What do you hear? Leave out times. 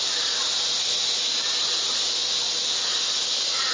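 Steady high-pitched buzzing of a dense insect chorus.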